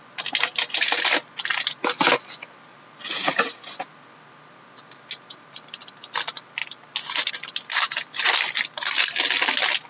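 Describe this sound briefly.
A trading-card box being opened and its foil-wrapped pack torn open.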